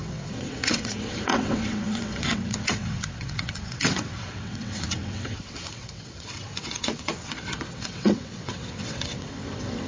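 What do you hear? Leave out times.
Scattered clicks and knocks of plastic and metal parts and tools being handled while a Sony CK-11 boombox is taken apart and its speakers are lifted out.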